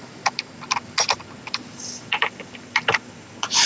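Typing on a computer keyboard: about a dozen irregular keystrokes.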